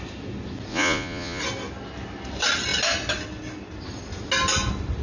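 Stainless steel bowls and plates clinking and clattering against each other as they are set down and stacked, in three bursts: one about a second in, a pair near the middle, and a cluster past four seconds.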